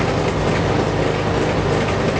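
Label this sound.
lawn mower engine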